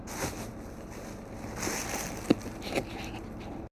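Clear plastic wrapping rustling and crinkling as a sneaker and its shoebox are handled, with a couple of sharp knocks about two and a half and three seconds in. The sound cuts off suddenly just before the end.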